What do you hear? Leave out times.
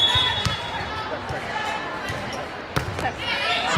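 Indoor volleyball rally sounds in a large gym: the ball being struck and bouncing on the hard court, with players and spectators calling out and cheering.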